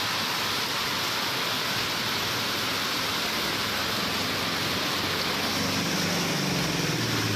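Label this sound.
rain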